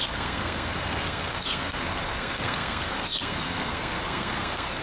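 A bird's faint, short chirps, each falling in pitch, repeated every second or two over low tape hiss and hum.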